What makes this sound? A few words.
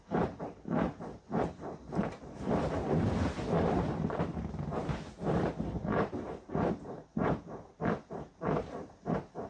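inflatable toy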